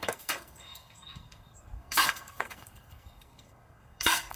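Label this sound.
air rifle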